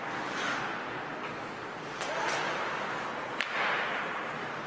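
Ice hockey play in an arena: a steady hiss of skates on the ice and crowd noise, with a few sharp cracks of stick and puck, two close together a little after two seconds and the loudest one about three and a half seconds in.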